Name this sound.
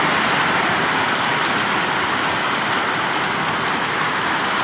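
rain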